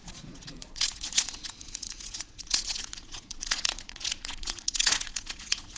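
Yu-Gi-Oh booster pack's foil wrapper crinkling in the hands and being torn open, an irregular run of sharp crackles with the densest stretches about a second in, around three seconds, and near five seconds.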